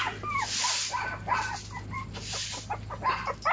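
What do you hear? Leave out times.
A litter of young puppies whimpering and squealing, many short, high, rising-and-falling cries overlapping one another without pause.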